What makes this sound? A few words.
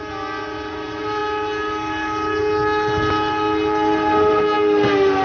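train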